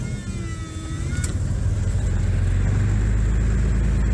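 Cessna 172's piston engine running, heard from inside the cockpit with the propeller turning; after about a second and a half it grows louder over a second or so and then holds steady.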